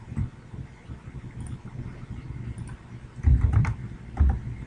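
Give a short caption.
Computer keyboard keystrokes entering numbers into a calculator.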